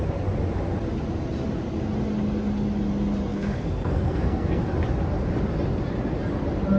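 Commuter train running, heard from inside the carriage: a steady low rumble of the ride, with a low hum swelling for a couple of seconds about one and a half seconds in.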